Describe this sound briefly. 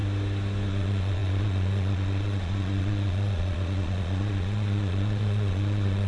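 Twin turboprop engines and propellers of a Short Skyvan droning steadily, heard inside the cabin.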